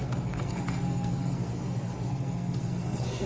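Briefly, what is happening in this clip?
Gloved hands kneading and squishing wet ground-chickpea falafel mixture in a large stainless steel bowl, with small ticks and scrapes against the metal, over a steady low hum.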